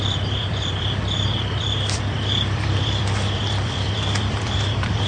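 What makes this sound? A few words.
cricket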